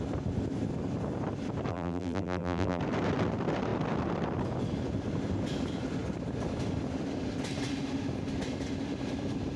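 Electric commuter train running at speed, heard from on board: a steady rumble of wheels on rail under a steady hum, with a few sharp clacks from the wheels on the track in the second half.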